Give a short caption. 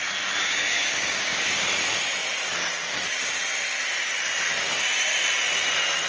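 Electric angle grinder fitted with an 80-grit sandpaper disc, running steadily while dry-sanding marble skirting to remove scratch lines left by a coarse grinding cup. A high motor whine that wavers slightly in pitch rides over the hiss of abrasive on stone.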